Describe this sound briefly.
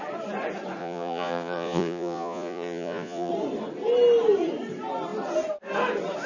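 Crowd chatter at a football match: several spectators and players talking and calling at once.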